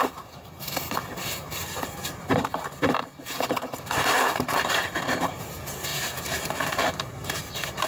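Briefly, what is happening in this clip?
Lumps of dry red dirt crushed and crumbled by hand, with grains and powder pouring into a plastic tub: irregular gritty crunching with a few sharper cracks.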